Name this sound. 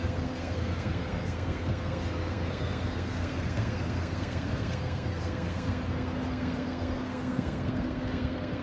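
airliner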